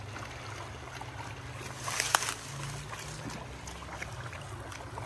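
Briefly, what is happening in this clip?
Small creek flowing and trickling over grass and stones.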